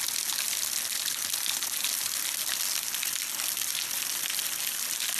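Trickle of a waterfall dripping and falling in thin streams onto wet slate rocks: a steady splashing hiss dotted with many tiny drop ticks.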